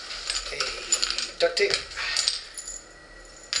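Small gear items and plastic packets rustling and clinking as they are handled and pulled from a backpack pocket: a busy run of light clicks and rustles, a quieter spell, then one sharp click near the end.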